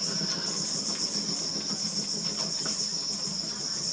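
Crickets trilling in a steady, unbroken high-pitched chorus, over a low steady hum.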